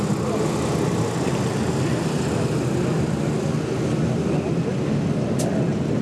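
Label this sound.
race car engine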